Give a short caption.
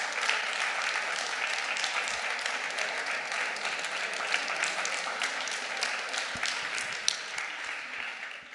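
Audience applauding: many hands clapping steadily.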